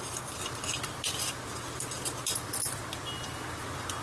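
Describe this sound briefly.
Scattered light clicks and ticks from handling a small USB charger's circuit board and plastic shell, with a small screwdriver tip tapping against the parts, over a faint steady low hum.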